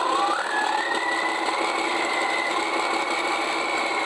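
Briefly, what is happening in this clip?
Benedini TBS Mini RC sound module playing a diesel truck engine sound through a small speaker. After a few short bursts.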